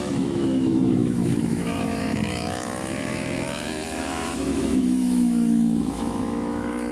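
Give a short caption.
Motorcycle engines revving and passing on the road, the pitch climbing and falling again and again.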